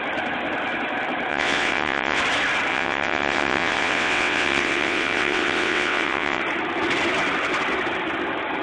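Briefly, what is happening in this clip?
360-cubic-inch V8 running steadily, loud and close up.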